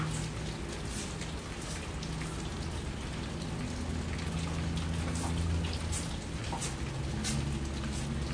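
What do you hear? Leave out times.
A broom sweeping a concrete floor in short, irregular strokes, with rain dripping around it. A steady low hum runs underneath.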